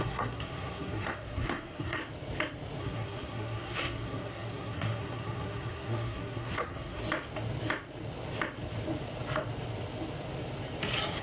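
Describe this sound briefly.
Knife chopping pumpkin on a wooden cutting board: sharp taps in short runs of three or four, with pauses between runs, over a steady low hum.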